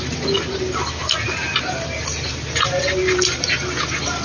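Close-up chewing of fried dynamite lumpia, a crispy chili spring roll, with a handful of sharp, separate crunches spread through the few seconds.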